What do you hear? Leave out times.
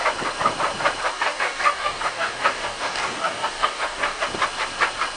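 Steam locomotive working hard, its exhaust chuffing in a fast, even rhythm as it approaches.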